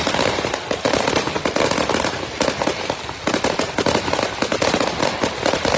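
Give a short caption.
Fireworks display firing in a dense, continuous barrage of rapid bangs and crackles.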